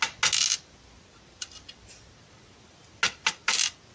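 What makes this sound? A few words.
lock core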